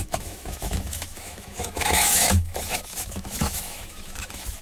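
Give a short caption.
Cardboard shipping box being opened by hand: flaps scraping and rubbing, and plastic-cased mini helmets shifting inside, in several scraping bursts.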